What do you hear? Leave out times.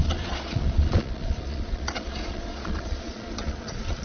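Doughnut rings (graffe) frying in hot oil: a low sizzle with scattered crackles and pops at irregular intervals.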